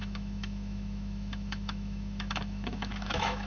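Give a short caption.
Handling of an opened plastic calculator case and its circuit board.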